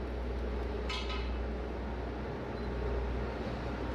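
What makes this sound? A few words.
track machine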